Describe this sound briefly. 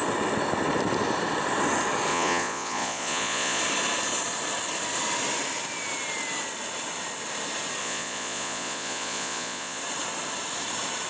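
Radio-controlled model jet engine noise. First a fast model jet passes overhead.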